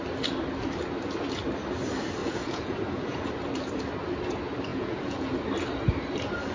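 Eating by hand: fingers squeezing and mixing cooked rice and curry, with scattered small wet clicks and squishes over a steady low hum. A single short low thump comes about five and a half seconds in.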